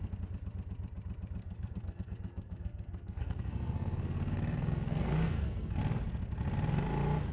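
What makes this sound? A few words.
motorcycle engine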